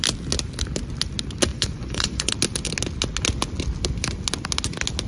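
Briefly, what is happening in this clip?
Elk sausage and potatoes frying.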